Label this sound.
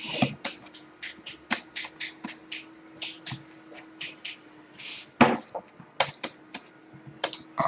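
computer keyboard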